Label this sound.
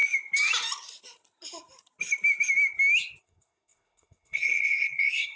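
whistling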